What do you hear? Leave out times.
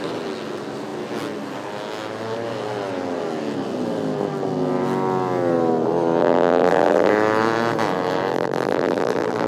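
Four-stroke 150 cc underbone racing motorcycles at full throttle, their high-revving engine notes rising and falling in pitch.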